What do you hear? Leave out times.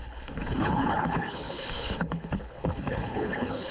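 Scuba diver breathing through a regulator underwater.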